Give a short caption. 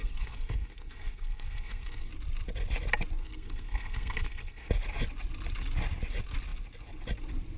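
Downhill mountain bike running fast over a loose gravel trail: tyres crunching on stones and the bike's chain and frame rattling with many small knocks, over a steady low rumble of wind on the microphone.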